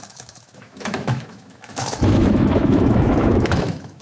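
A sharp crack about one and a half seconds in, followed by a loud, low rumble lasting under two seconds.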